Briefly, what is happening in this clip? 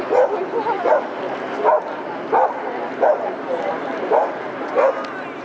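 People talking, with a dog barking repeatedly in short, high yaps.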